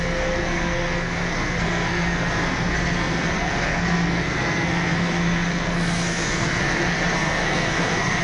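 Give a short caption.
Toronto Rocket subway train.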